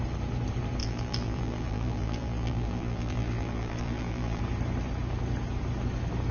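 Saltfish fritter batter frying in hot oil in a pan: a steady sizzle with scattered small crackles and pops.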